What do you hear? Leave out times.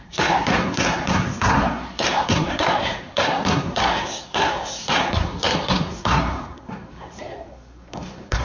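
Metal taps of tap shoes on a studio floor.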